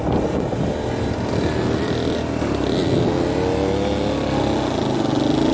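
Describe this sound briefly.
Dirt bike engine running steadily as the bike rides a rough dirt trail, its pitch rising and falling with the throttle, with knocks and rattles from the bumps throughout.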